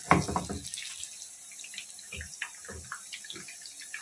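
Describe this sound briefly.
Battered potato pakoras sizzling in hot oil in a pan, with a metal slotted spoon scraping and knocking against the pan at irregular intervals as the pieces are turned over.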